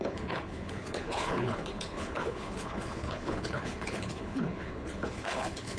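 Eating and drinking sounds: sipping, chewing and swallowing, with scattered short clicks and taps.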